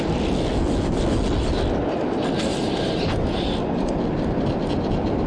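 Wind buffeting the camera microphone as a steady, dense rumble, with a few faint clicks over it.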